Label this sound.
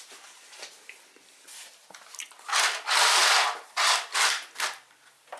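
curtain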